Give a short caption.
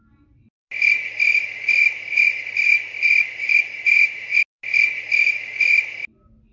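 Cricket chirping.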